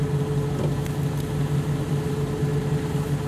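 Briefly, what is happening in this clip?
Mercedes G-Wagen's engine idling with a steady, even hum and no revving, a couple of faint clicks over it.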